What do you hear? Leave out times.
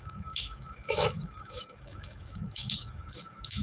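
A cat lapping water at a bathroom sink while water drips from the tap into the basin: a steady run of small, irregular wet ticks and splashes.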